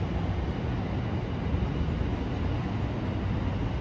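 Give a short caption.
JR Kyushu 787 series electric train running past, a steady rumble of wheels on rails.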